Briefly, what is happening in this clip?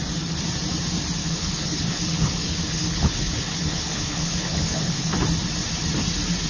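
Small saddle-tank steam locomotive on the move, heard from on board: a steady hiss of steam over a constant low rumble, with a few single sharp clicks from the running gear or rail joints.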